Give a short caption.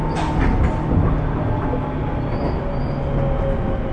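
Onboard running sound of a Tobu 10030 series electric train, heard from inside a motor car: steady wheel and track rumble under a traction motor and gear whine, with a few sharp rail-joint clicks. The whine falls slowly in pitch as the train slows.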